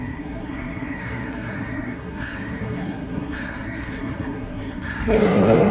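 Birds call repeatedly. About five seconds in, the cruise ferry's horn sounds one loud, steady, deep blast.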